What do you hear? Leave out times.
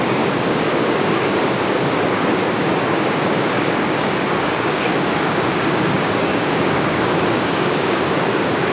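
Ocean surf breaking and washing over the shore: a steady, even rush of water.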